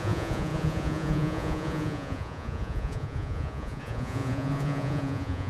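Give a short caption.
Can-Am Maverick side-by-side engine revving hard from inside the open cab.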